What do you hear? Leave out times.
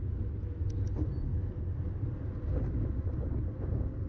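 Steady low rumble of wind buffeting a bike-mounted camera and mountain bike tyres rolling on asphalt, with a faint hum running under it and a few faint clicks.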